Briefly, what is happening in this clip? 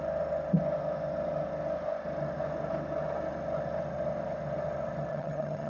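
Potter's wheel motor humming steadily.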